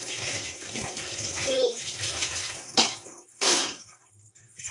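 Tap water running into a stainless steel kitchen sink as a steel ladle is rinsed under it, stopping about two and a half seconds in. Two sharp knocks follow a little apart.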